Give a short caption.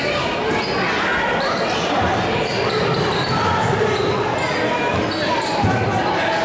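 Basketball being dribbled on a hardwood gym floor during play, under steady chatter and calls from spectators, all echoing in a large gymnasium.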